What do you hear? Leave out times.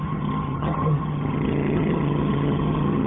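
Motorcycle engines on a street at low speed.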